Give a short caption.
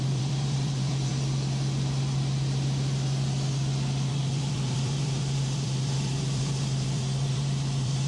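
Robinson R44 helicopter in flight: its six-cylinder Lycoming piston engine and rotors making a loud, steady drone with one constant low hum.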